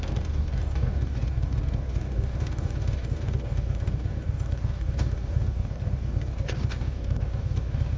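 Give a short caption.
Motorcycle engine running as the bike rides along a road at a steady pace.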